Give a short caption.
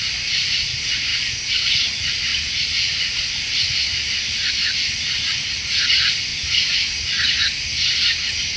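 Raccoons crunching and chewing food scattered on the ground close to the microphone, in irregular short bursts, over a steady chorus of night insects.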